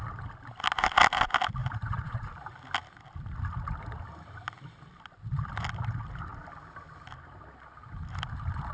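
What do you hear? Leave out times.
Scuba diver breathing through a regulator, heard underwater: a hissing inhale.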